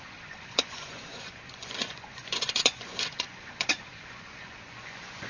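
Small gear being handled by hand: a string of sharp clicks and light clatters, with a quick run of them between about one and a half and three and a half seconds in.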